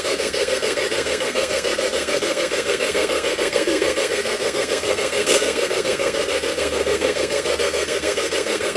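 Spirit box sweeping through radio stations: a continuous, rapid, choppy rasp of radio static.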